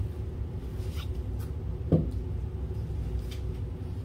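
Steady low room hum, with a single dull thump about halfway through and a few faint soft ticks.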